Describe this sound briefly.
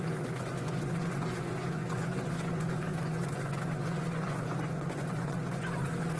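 Fishing boat's engine running with a steady low hum, under an even hiss of water and spray.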